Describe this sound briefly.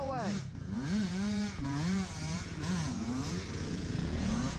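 Enduro dirt bike engine revving up and down as the throttle is worked along a trail.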